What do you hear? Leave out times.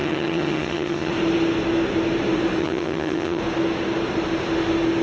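Boeing 787-8 jet engines running at idle as the airliner moves off after pushback: a steady, even noise with one constant hum-like tone held throughout.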